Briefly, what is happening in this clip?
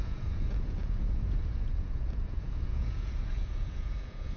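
Motorcycle ridden at speed, heard from the rider's seat: wind buffets the microphone in a steady low rumble over the running engine.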